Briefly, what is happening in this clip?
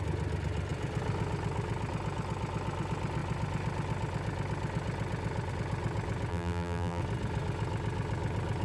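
Farm tractor's diesel engine running steadily as the tractor is driven, with a rapid, even firing beat and a low hum.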